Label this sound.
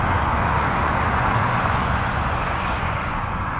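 car engine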